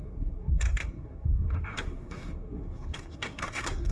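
Butter knife cutting through a soft piece of lithium metal on a stainless steel tray: a handful of short scraping clicks as the blade presses through the metal and meets the tray.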